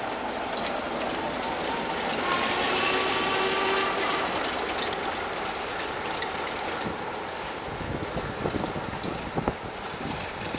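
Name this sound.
train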